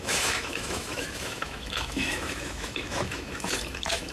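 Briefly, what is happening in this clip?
A person slurping soupy noodles in several loud, drawn-in bursts.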